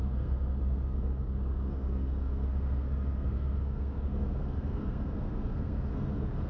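Steady low rumble of a car driving along an asphalt road, heard from inside the cabin: engine and tyre noise.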